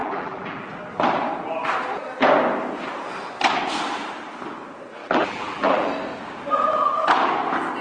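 Padel rally: a ball knocked back and forth with solid paddles and off the court and glass walls, about nine sharp knocks at uneven spacing, each echoing in a large hall.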